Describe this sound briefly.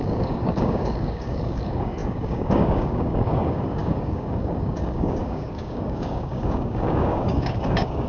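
Case 730 tractor running, heard under heavy wind buffeting on the microphone, with scattered knocks from the plow.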